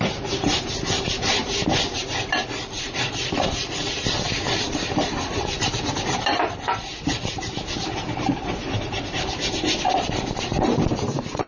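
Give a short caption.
Tap water running onto a wooden chopping board in a stainless steel sink while a hand scrubs it, with steady rubbing strokes and a few louder knocks.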